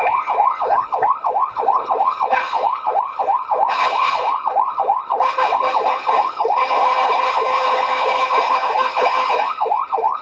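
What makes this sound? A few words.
fire truck siren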